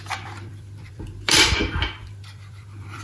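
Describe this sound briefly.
Hands handling a Meross smart Wi-Fi switch.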